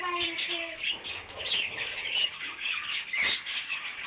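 Budgerigars chattering and chirping continuously, with a sharp, loud burst about three and a half seconds in.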